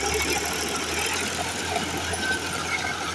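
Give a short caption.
Tractor engine running steadily under load, pulling a rotary tiller that churns through the soil, with a constant low hum.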